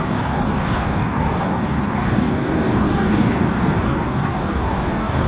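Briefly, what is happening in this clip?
Steady low rumble picked up by a paintball gun's barrel-mounted camera microphone.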